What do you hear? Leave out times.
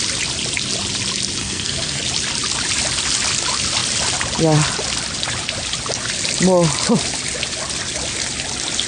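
Steady trickle of water running into a garden pond.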